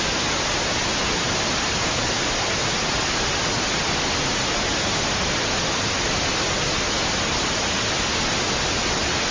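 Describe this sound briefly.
Loud, steady static-like hiss, even throughout, with no rhythm, knocks or other distinct events in it.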